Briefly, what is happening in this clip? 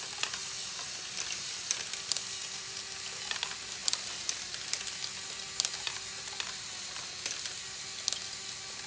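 LEGO Great Ball Contraption scissor-lift and ratchet modules running.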